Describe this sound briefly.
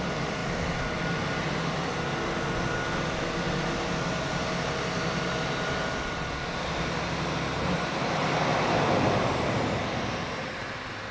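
Pilatus PC-9's single PT6A turboprop engine running at taxi power: a steady propeller drone with a high turbine whine.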